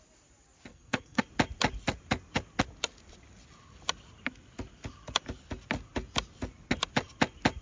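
Knife chopping vegetables on a wooden cutting board: quick, uneven knocks, about four a second, that stop abruptly near the end.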